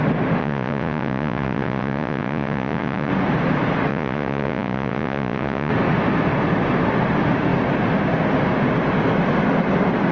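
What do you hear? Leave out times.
Freight train of open hopper wagons rolling past, a steady loud rumble of steel wheels on the rails that holds throughout.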